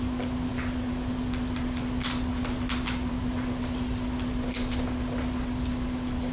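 Peregrine falcon tearing and picking at quail meat with its beak: irregular small clicks and snaps of flesh and bone, a few sharper ones midway. A steady low hum runs underneath.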